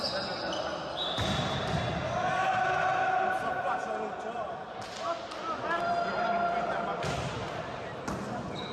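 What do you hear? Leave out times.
Indoor volleyball play echoing in a sports hall.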